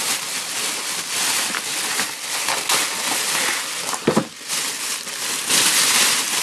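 Thin plastic shopping bag rustling and crinkling as it is handled and pulled away from a padded mailer, with a sharp crackle about two and a half seconds in and a dull thump a little over a second later.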